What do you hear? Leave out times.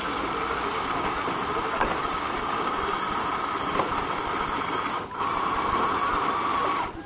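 Small electric motor and gearbox of a radio-controlled Tamiya Scania truck whining steadily as it drives through loose sand.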